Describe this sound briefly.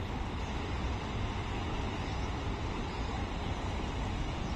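Steady low background rumble of distant city traffic, with no distinct events.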